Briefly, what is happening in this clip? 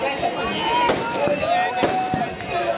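Firecrackers in a burning Ravana effigy going off in about five sharp bangs, over a crowd's voices and shouting.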